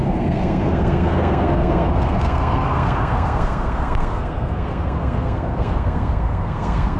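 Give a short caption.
A motor vehicle engine running nearby, a steady low hum that shifts a little in pitch.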